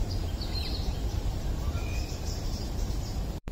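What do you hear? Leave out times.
Natural ambience of assorted small birds chirping and calling over a low steady rumble.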